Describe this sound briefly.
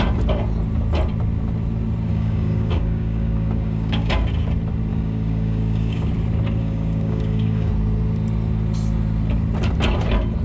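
Takeuchi TB125 mini excavator's diesel engine running steadily, with scattered knocks and clanks from the digging.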